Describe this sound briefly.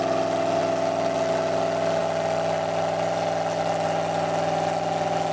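An engine running at a steady speed.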